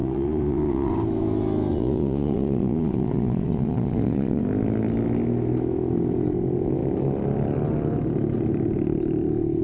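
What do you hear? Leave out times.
A 125cc pit bike's engine revving up and down as it is ridden hard through a series of corners.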